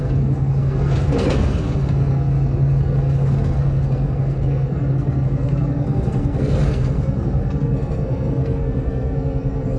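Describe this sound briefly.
Volvo D7C250 inline-six diesel engine of a Volvo 7700 city bus, heard from inside the cabin.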